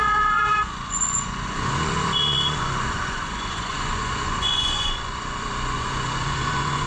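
Steady engine and road noise of riding in traffic, with a vehicle horn honking once briefly just after the start and two short high beeps later on.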